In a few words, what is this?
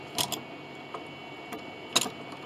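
bar clamp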